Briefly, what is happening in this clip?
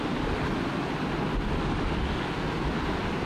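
Loud, steady rush of waterfall and stream water, with wind buffeting the microphone at times.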